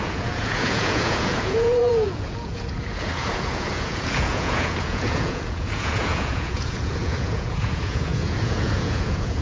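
Small waves washing onto a sandy beach, the surf hiss swelling and fading several times, with wind rumbling on the microphone. A short rising-and-falling call, the loudest moment, sounds about one and a half seconds in.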